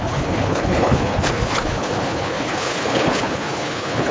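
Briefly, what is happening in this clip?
Jar-labelling machinery on a packaging line running: a steady rushing noise with scattered light clicks.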